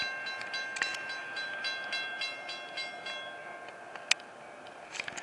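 Railroad grade-crossing warning bell ringing in quick repeated strikes, about three a second, stopping a little past halfway. A sharp click and a few handling knocks follow.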